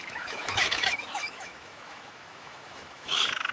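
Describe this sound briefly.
Several short, high, wavering vocal calls in separate bursts.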